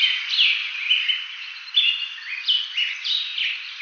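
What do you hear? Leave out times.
Songbirds chirping and singing, several overlapping at once, with no low sounds beneath them.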